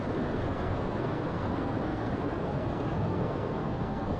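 Loud, steady rush of fast-flowing creek water pouring through a concrete culvert, heard from inside the tunnel with the water churning around wading feet.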